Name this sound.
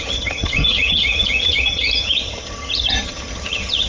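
bird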